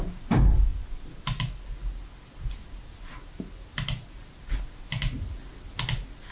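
A few sharp computer clicks from mouse and keyboard, spaced a second or more apart, with a low soft thump about half a second in.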